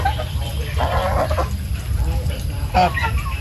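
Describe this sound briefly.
Flock of domestic geese calling, with short honks and cackles coming often and irregularly from several birds, over a steady low rumble.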